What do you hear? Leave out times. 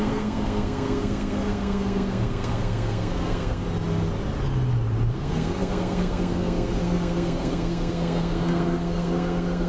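Lotus Elise engine heard from inside the cabin, running at a steady, fairly constant pitch on track.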